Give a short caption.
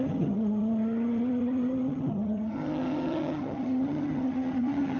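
Skoda Fabia S2000 rally car's naturally aspirated 2.0-litre four-cylinder engine at full throttle near the top of its revs as it passes on a rally stage. Its pitch dips sharply and climbs again at each gear change, over and over.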